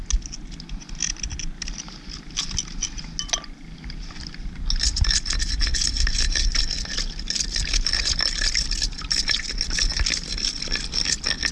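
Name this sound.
hammer on oyster shells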